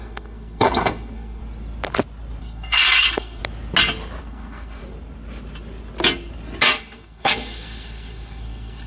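Loose steel parts clanking and clinking on the top of a Volvo D13 engine as the angle iron bracing the rocker arms is taken off: about seven sharp metal knocks, spread out irregularly, one of them a short rattling clatter.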